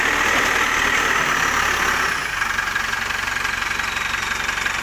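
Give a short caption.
Diesel engine of a Terex TLB 740S backhoe loader running steadily.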